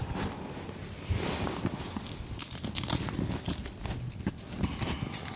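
Nylon fabric of a pop-up ice shelter rustling and crinkling as a spreader bar is strapped to the frame pole, with two louder rasps about two and a half seconds in.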